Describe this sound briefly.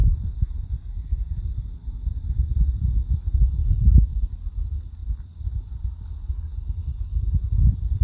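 Steady high chirring of an insect chorus, with an uneven low rumble of wind buffeting the microphone that swells and fades throughout.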